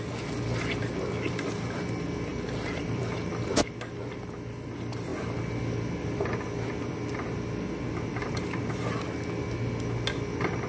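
Plastic slotted spatula stirring yogurt into a thick, wet biryani masala in a pot, soft wet stirring sounds over a steady low hum. One sharp knock about three and a half seconds in.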